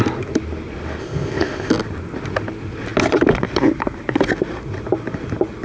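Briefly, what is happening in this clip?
Distant paramotor engines droning steadily overhead, a thin buzzing hum.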